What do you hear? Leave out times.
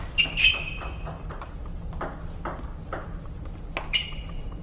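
Table tennis ball clicking off the table and the players' bats in short exchanges of a few hits each, many hits ringing with a short high ping.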